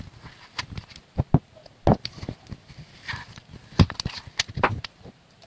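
A spoon scooping hard ice cream from a paperboard tub and knocking it into a plastic blender cup: scattered scrapes and taps, the two loudest knocks a little over one and a half and about three and a half seconds in.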